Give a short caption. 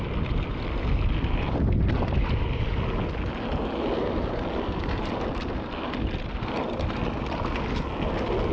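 Wind buffeting the action camera's microphone over the noise of mountain bike tyres rolling fast on a dry gravel trail, with rattles and knocks from the bike over bumps.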